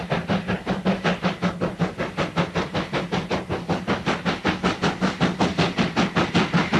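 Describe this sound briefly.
Steam locomotive working hard up a steep grade.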